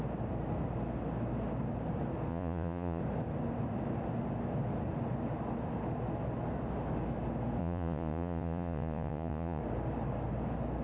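Steady rumble and rushing noise inside the passenger cabin of a Tokaido Shinkansen kodama train running fast under hard acceleration, with a faint steady hum underneath.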